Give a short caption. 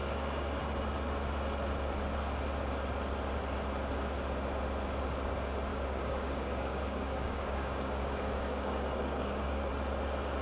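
Triumph Explorer motorcycle's three-cylinder engine running steadily under way.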